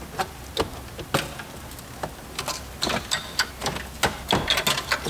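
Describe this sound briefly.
Plastic dash trim and the radio being pried and pulled out of a car dashboard.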